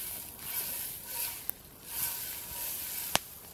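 Butter sizzling as it melts in a hot cast iron pan over campfire coals. The sizzle swells and fades in waves as the butter is pushed around the pan, and there is one sharp pop about three seconds in.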